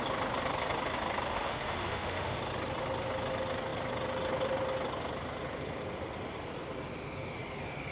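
Engines of large coach buses running close by, a steady rumble mixed with street traffic noise; it eases a little about five seconds in.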